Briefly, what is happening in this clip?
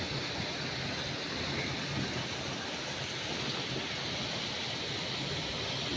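Heavy rain pouring down in a thunderstorm, a steady dense hiss of water falling on grass and leaves.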